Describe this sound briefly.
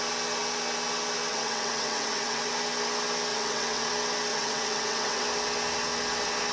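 Steady electrical hum from a Xantrex 6000 W hybrid inverter/charger running under load in an off-grid solar system, with a steady hiss above it. The load includes a running air conditioner.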